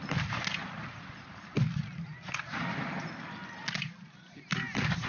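Black-powder muskets firing blank charges in a ragged, scattered volley: around nine sharp shots at uneven intervals, each with a short echo.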